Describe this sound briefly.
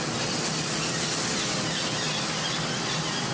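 Outdoor ambience: a steady hiss of background noise with a few faint, short bird chirps.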